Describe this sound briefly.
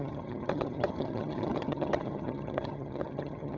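E-bike riding over a loose, stony gravel track: the tyres crunch continuously over the stones while the bike rattles, with frequent sharp knocks as it hits rocks.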